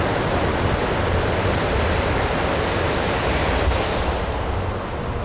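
Heavy rain pouring down in a steady, even hiss; the hiss turns duller near the end.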